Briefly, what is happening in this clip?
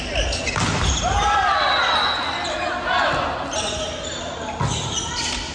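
Volleyball rally in a large gym: sharp smacks of hands striking the ball, scattered through the rally, with players calling and shouting between hits, all echoing in the hall.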